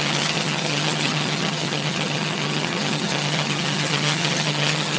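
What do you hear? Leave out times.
Heavy rain pelting a moving car's roof and windshield, heard from inside the cabin, over a steady low hum of the car and its tyres on the wet road.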